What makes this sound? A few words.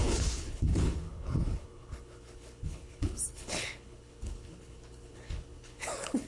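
toddler voice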